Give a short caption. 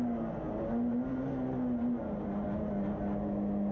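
Yugo race car's engine heard from inside the stripped, caged cabin, held high and pulling steadily with a slowly rising pitch.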